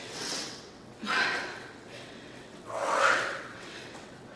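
Four sharp, noisy breaths out from a woman doing jumping back lunges, one with each jump, spaced about a second to two apart.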